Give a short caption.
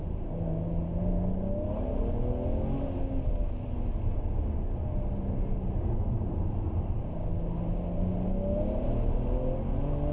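BMW 335i's turbocharged 3.0-litre straight-six, fitted with an AC Schnitzer rear silencer, heard from inside the cabin under hard acceleration on the road.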